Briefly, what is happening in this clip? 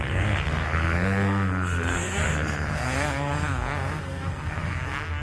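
Several motocross dirt bikes running on a sand track, their engines revving up and down as they ride the course.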